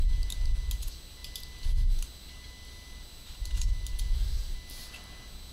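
Computer mouse clicks and keyboard keystrokes, a few scattered clicks with some low dull bumps among them.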